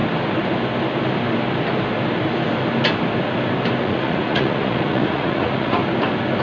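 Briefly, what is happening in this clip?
Steady whirring hum of a kitchen range hood fan running over a gas stove, with a few light knocks and clinks of a wooden spatula against a wok.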